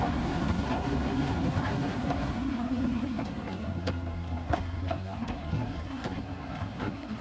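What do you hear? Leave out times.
Engine of a tour vehicle driving along a rough dirt track.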